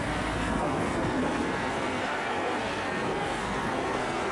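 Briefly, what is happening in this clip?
Intermodal container freight train hauled by an E189 electric locomotive passing through a station at speed.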